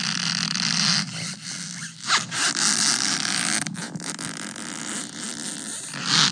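Dense, harsh scratching noise that cuts in abruptly, with a steady low hum beneath it and two louder swells, one about two seconds in and one near the end.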